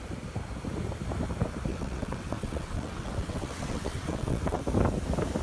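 Small waves breaking and washing up over sand at the water's edge, with wind buffeting the microphone. A wave comes in louder near the end.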